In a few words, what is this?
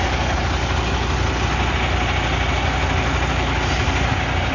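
truck engine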